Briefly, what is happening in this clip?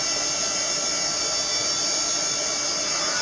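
Apricot XEN-S 386 computer running during a reboot, with the steady whirr of its cooling fan and drives carrying a few constant tones.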